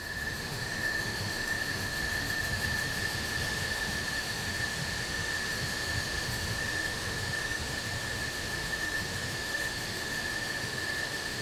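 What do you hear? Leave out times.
Insect chorus.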